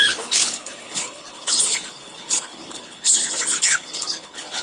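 Water thrown from a plastic dipper splashing over a tricycle's metal sidecar and motorcycle, in a few separate splashes about a second apart.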